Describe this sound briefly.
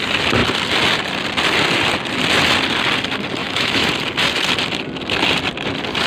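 Rustling and crackling handling noise on the phone's microphone as it is moved about.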